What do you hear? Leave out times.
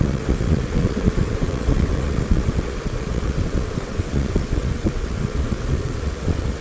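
Steady low wind rumble buffeting the microphone of a camera mounted on a Honda Gold Wing 1800 motorcycle travelling at road speed. It stays even throughout, with no change in pace.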